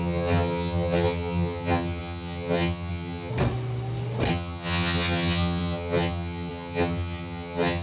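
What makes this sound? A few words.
windshield wiper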